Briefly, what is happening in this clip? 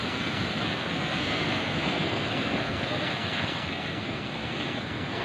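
Large ocean waves breaking and washing in foam over a flat rock shelf, a steady surf.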